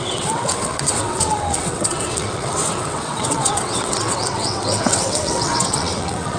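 Doves cooing, with many light clicks and scrapes from a small knife peeling a potato by hand.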